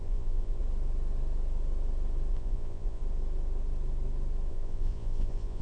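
Car engine idling steadily while the car stands still, heard from inside the cabin as an even low hum.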